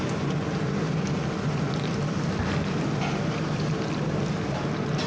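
A steady low mechanical rumble, with a few faint wet squelches of raw chicken being mixed by hand in a thick egg and cornflour marinade.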